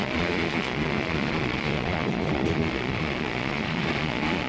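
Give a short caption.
Pushpak Express passenger train running across a railway bridge over the river, heard from inside the train: a steady, loud rumble and clatter of wheels on the rails.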